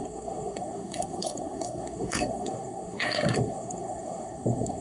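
Hard plastic lipstick tubes clicking and tapping as their caps are pulled off and handled: one sharp click a little over two seconds in, then a short cluster of clicks about a second later.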